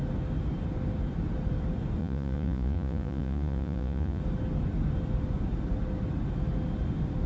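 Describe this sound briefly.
Airliner cabin noise: a steady, deep rumble with a faint even hum over it.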